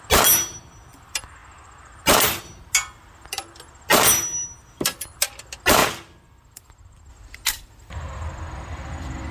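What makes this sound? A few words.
pistol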